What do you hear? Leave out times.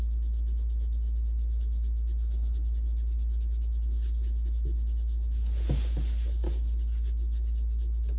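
Graphite pencil shading on sketchbook paper.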